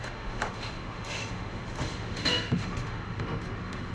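Hands working the wiring and condensate pump assembly up into the metal casing of an air handler: scattered scrapes, rubs and small knocks, the loudest about two and a half seconds in, over a steady background hum.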